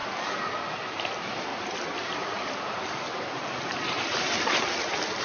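Dry fallen leaves rustling and crackling under a baby macaque crawling over them, over a steady outdoor hiss; the rustling grows louder near the end.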